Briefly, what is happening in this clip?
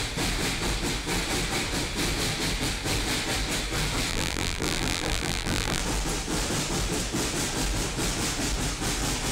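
Loud, steady noise inside the cab of narrow-gauge steam locomotive No. 190 under way: a hiss of steam mixed with the clatter of the running gear and wheels.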